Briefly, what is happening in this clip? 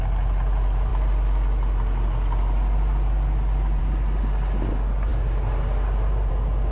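Ford 289 four-barrel V8 idling steadily through a Magnaflow dual exhaust, a constant low-pitched rumble.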